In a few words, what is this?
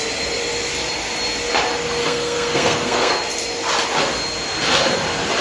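vacuum cleaner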